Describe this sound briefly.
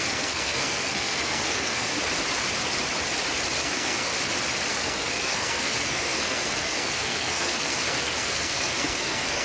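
A rocky stream rushing and tumbling over small cascades: a steady, unbroken rush of water.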